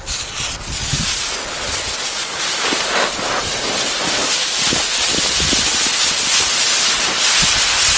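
Burning fuse of a homemade firecracker, a steady hiss with scattered small crackles that grows louder toward the end.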